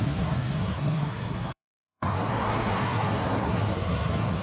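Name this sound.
rumble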